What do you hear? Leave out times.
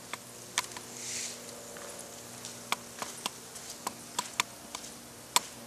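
Airless line striper being rolled across a concrete floor, its wheels and frame giving a dozen or so sharp clicks and rattles at irregular intervals over a steady low hum.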